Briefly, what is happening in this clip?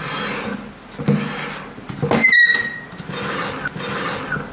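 Rusty threaded height-adjustment screw of an antique piano stool turning in its base, squeaking in short high chirps over a grinding creak, with a few knocks.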